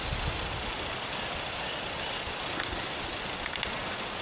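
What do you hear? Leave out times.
A steady, high-pitched chorus of insects such as crickets, droning without a break. A few short faint clicks and chirps come through it now and then.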